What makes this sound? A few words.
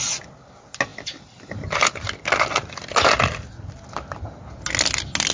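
spray can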